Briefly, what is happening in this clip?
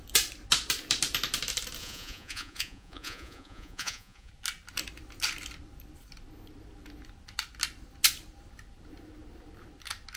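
Plastic dummy cartridges being pressed one by one into the spring-loaded magazine of a toy Glock 21 pistol: a string of sharp plastic clicks.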